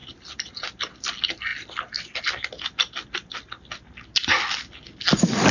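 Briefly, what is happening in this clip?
Close-miked eating of pork noodle soup: a steady stream of wet chewing and mouth clicks, with several louder slurps of rice noodles spread through.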